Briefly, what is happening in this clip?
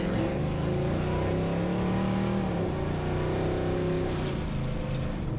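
Gen 4 6.0-litre LS V8 in a square-body Chevy truck accelerating hard, heard from inside the cab.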